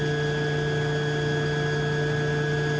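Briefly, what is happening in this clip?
Electric motor driving a centrifugal water pump, running steadily: a constant machine hum with several steady tones.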